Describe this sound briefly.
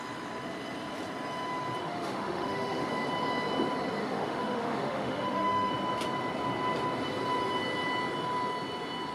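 Alstom electric tram running on its tracks, its traction motors whining.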